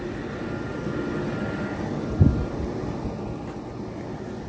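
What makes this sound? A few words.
engine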